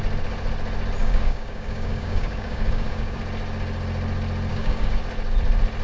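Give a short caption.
Lawn mower engine running steadily.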